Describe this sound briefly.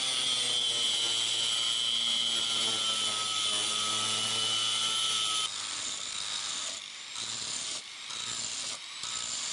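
A hand file rasping in steady back-and-forth strokes on a steel knife blade clamped in a vise.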